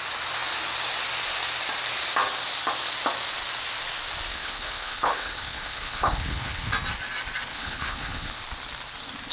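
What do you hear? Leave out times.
Bacon sizzling on a Blackstone flat-top steel griddle.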